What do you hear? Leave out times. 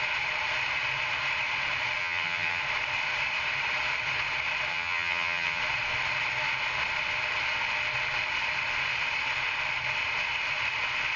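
Mercedes-Benz C250 Coupe cruising at a steady speed: a loud, even rush of wind and tyre noise with a low hum underneath that never changes.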